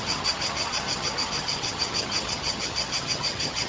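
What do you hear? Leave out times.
Level-crossing warning bell ringing without pause in rapid, evenly spaced high-pitched strokes, signalling a train on its way while the barriers are down.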